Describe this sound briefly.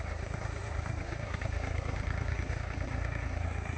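IMT 558 tractor's diesel engine running steadily under load as it pulls a three-furrow 11-inch plough, a low rumble that fades slightly as the tractor moves away.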